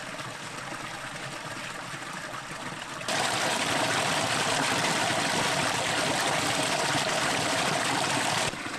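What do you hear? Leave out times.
A small stream trickling over rocks and between boulders in a dry desert wash.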